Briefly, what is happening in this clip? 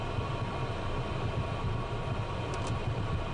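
Twin turbofan engines of a Cessna Citation business jet running at taxi idle, heard from inside the cockpit as a steady low hum with a steady whine over it.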